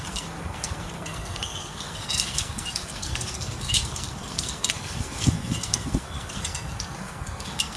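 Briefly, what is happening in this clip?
Light, irregular metallic tinkling clinks run throughout over a low steady rumble.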